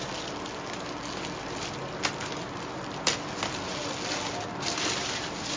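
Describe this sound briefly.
Plastic bubble wrap being cut with scissors and pulled off a cardboard box.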